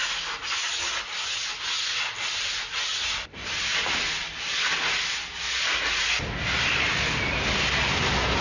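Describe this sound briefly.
A steel dagger blade being rubbed by hand with abrasive to polish it, in rhythmic back-and-forth scraping strokes.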